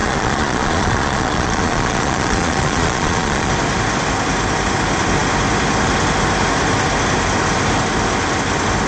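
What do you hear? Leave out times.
Semi-truck diesel engine idling steadily, with a thin steady high tone running through it.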